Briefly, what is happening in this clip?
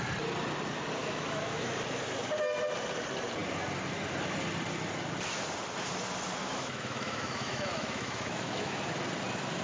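Street hubbub: a crowd of people talking among themselves amid traffic, with vehicle engines running and a brief horn toot.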